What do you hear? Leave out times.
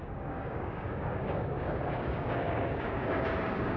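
Boeing 787-9 jet engines at takeoff power as the airliner lifts off and climbs out.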